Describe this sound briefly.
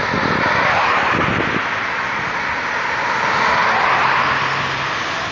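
Road traffic passing: car tyres and engines hiss by on the road, swelling as each vehicle passes.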